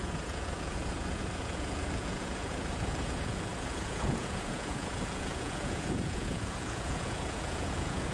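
Low, steady rumble of a Class 170 Turbostar diesel multiple unit approaching the level crossing, growing slightly louder toward the end.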